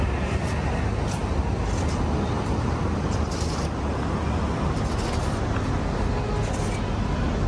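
Loud, uneven low rumble of outdoor noise that starts as a glass door is pushed open, with wind buffeting the microphone.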